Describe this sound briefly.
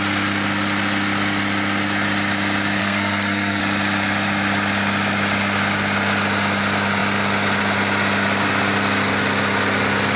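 Schlüter tractor's diesel engine running at a steady speed.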